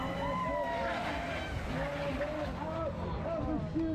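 Spectators shouting and cheering while a pack of mountain bikes rolls close past on pavement. The whir of tyres and drivetrains swells about a second in.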